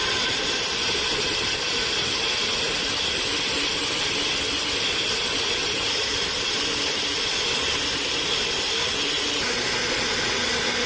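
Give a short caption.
Small bullet-style personal blender running steadily at full speed as it purées a wet herb-and-hot-pepper marinade.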